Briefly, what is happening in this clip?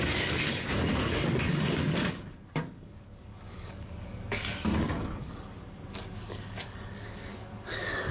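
Scrap car parts and sheet-metal panels being picked through and tossed aside: repeated metal clanks and clatter. There are several louder crashing stretches.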